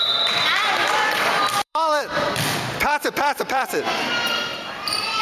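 Indoor volleyball play in a gym: the ball thudding as it is hit and lands, with voices and a quick run of short rising-and-falling squeaks or calls. A brief total dropout about one and a half seconds in.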